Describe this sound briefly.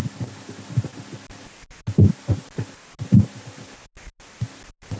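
Soft, irregular low thumps picked up by an open video-call microphone, about a dozen at uneven intervals, over a faint steady hum.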